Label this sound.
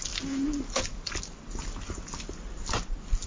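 knocking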